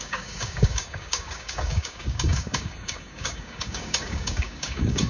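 Irregular hollow knocks and thumps of people working on a sailboat's deck and at the foot of its mast, with light sharp clicks from the rigging and lines.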